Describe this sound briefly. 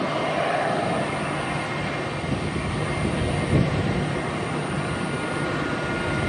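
Fokker 70's twin Rolls-Royce Tay turbofans at low taxi power: a steady jet rumble with a faint whine.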